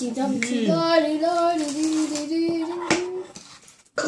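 A young child's voice holding long, drawn-out sung notes that waver a little in pitch, trailing off near the end.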